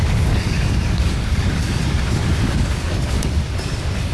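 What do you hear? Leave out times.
Freight cars loaded with steel coils rolling past with a steady low rumble of wheels on rail.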